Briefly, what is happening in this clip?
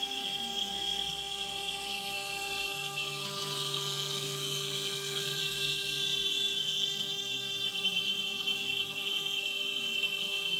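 AXYZ CNC router spindle running with a steady high-pitched whine while its small end mill cuts a circular groove in a wooden board, with a hiss of cutting noise over it.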